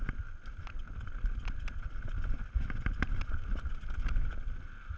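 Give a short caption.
Mountain bike riding fast down a dirt trail: wind rush on the microphone and tyre rumble, with frequent knocks and rattles from the bike over rough ground and a steady high buzz underneath.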